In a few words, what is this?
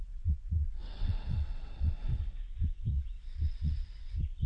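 thumping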